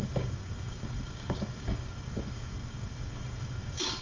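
Kittens playing and wrestling on the floor: a few soft knocks and thumps, then one brief sharp noise about three and a half seconds in, over a steady low hum.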